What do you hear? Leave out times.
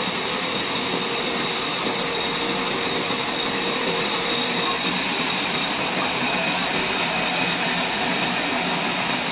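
Horizontal band sawmill running and cutting lengthwise through a large log.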